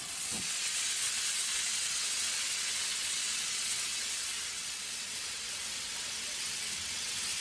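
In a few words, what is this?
steam locomotive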